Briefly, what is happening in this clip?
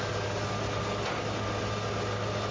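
John Deere 200C LC excavator's diesel engine running steadily under work, with a higher whine that comes and goes as the boom and bucket move.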